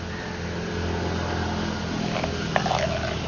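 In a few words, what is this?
ladle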